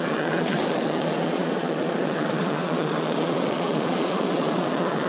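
Steady rush of fast-flowing water where the drainage channel pours into the lake, with one light click under a second in.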